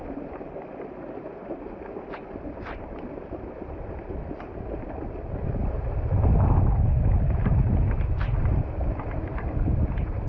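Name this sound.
wind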